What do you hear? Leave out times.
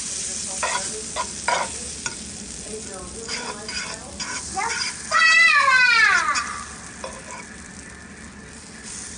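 Butter sizzling as it melts in a nonstick frying pan, with a metal fork scraping and clicking against the pan as it pushes the butter around.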